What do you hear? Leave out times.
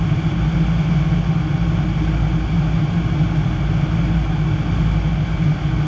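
Piper PA-25-235 Pawnee's six-cylinder Lycoming O-540 engine and propeller droning steadily in flight, heard from inside the cockpit.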